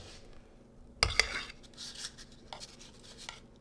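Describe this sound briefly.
Metal spoons clinking and scraping against a glass mixing bowl and each other while muffin batter is scooped out.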